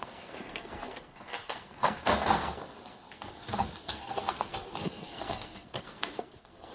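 Screen Innovations Slate 1.2 projector-screen material rustling and crinkling as it is pulled taut over the screen frame, with scattered clicks and knocks as its edge buttons are pressed into the frame. The loudest rustle comes about two seconds in.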